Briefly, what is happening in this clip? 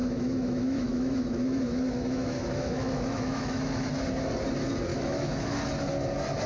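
Late model stock car's V8 engine at racing speed, heard from inside the cockpit. Its pitch rises and falls again and again as the driver accelerates and lifts.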